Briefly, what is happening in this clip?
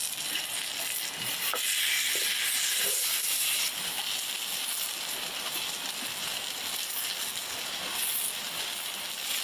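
T-bone steak sizzling in hot oil in a cast-iron pan over a wood fire, a steady high frying hiss with scattered pops.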